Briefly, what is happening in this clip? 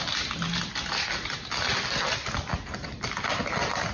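Crinkling and rustling of a foil Pokémon card pack being torn open and its cards handled, a quick irregular run of small crackles and clicks.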